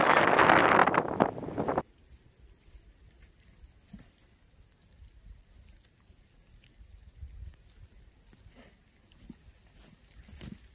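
Strong wind buffeting the microphone, cutting off abruptly about one and a half seconds in. Then near silence: a faint low wind rumble with a few soft footsteps in thin snow.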